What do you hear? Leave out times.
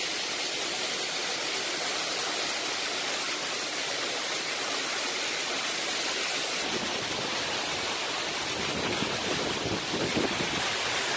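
Waterfall pouring down a mossy rock face.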